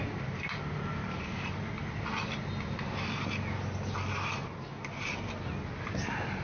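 Slicker brush raking through a puppy's fur in repeated short scratchy strokes, with a sharp click about half a second in.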